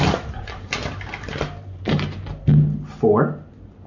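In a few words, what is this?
playing cards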